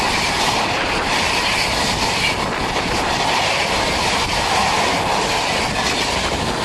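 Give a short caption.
Express train hauled by a WAP-7 electric locomotive running through a station at high speed.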